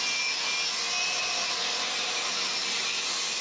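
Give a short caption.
Electric angle grinder with a wire wheel scouring rust off a steel rear axle housing tube, a steady whir with a rough scraping hiss.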